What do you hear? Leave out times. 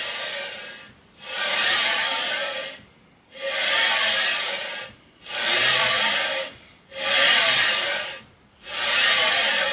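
Linear guide bearing blocks rolling along profile rails as a gantry side plate is pushed back and forth by hand.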